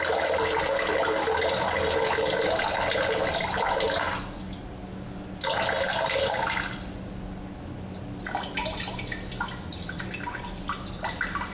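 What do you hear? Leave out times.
A stream of water running and splashing in a small room.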